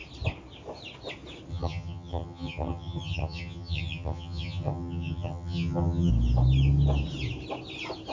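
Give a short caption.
Chickens clucking.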